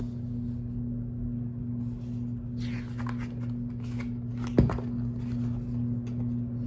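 Paper rustling as a picture book's page is turned, with one sharp tap about four and a half seconds in, over a steady low hum.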